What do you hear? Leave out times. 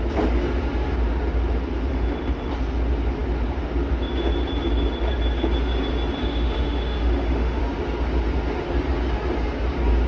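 Steady low hum of commercial kitchen equipment running.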